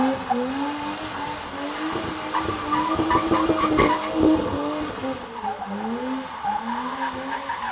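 BMW E30 drifting: its engine revs rise and fall over and over while the tyres squeal as the car slides. A burst of rapid knocking sits in the middle, and the sound drops away near the end.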